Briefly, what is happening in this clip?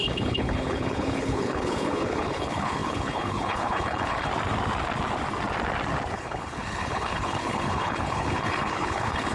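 Steady motorcycle riding noise: engines running at road speed, with wind rushing over the microphone.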